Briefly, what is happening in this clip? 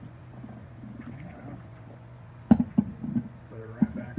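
Handling sounds of a small tire and its metal wheel rim being worked onto the threaded rod of a mini tire changer.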